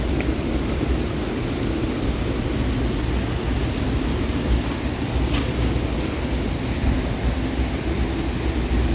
Soundscapes > Nature
Heavy rain in distance.